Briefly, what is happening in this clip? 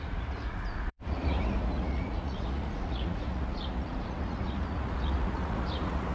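Outdoor ambience.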